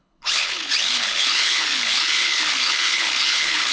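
Tamiya Torque-Tuned brushed motor and 4WD gear drivetrain of an MF-01X RC car whining, starting about half a second in. The throttle is blipped repeatedly, so the pitch rises and falls over and over, about every half second.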